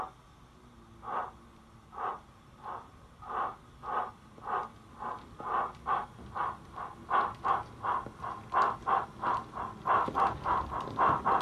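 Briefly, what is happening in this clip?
Steam exhaust chuffs from the DCC sound decoder of a Bachmann BR Standard 4MT tank locomotive model, played through a small sugarcube speaker as the loco pulls away.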